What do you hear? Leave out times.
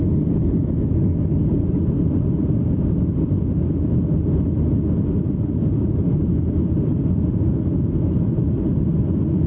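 Steady cabin noise inside a Boeing 737-900 in flight, heard from a window seat over the wing: the even, low-pitched rumble of its CFM56-7B turbofan engines and the air rushing past the fuselage.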